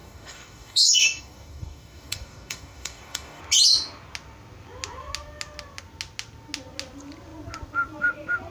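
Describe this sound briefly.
A caged lorikeet screeching.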